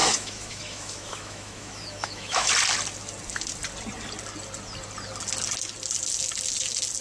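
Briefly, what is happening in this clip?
African elephant drinking from a swimming pool: water trickling and splashing as its trunk draws water up and lets it run back into the pool. Several short splashes.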